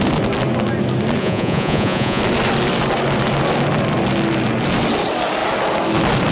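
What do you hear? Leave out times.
Several street stock race cars' engines running loud and steady as the cars circle a dirt oval track.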